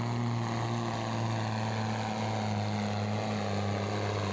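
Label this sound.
tractor engine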